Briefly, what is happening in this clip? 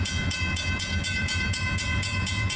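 A diesel train's low rumble grows louder as it approaches the grade crossing.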